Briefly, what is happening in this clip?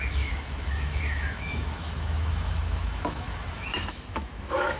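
Pancakes frying in a pan with a faint sizzle.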